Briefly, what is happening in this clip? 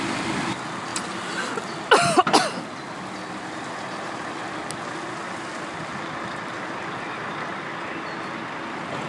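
Truck's diesel engine running as the truck moves slowly through the yard, heard from inside the cab.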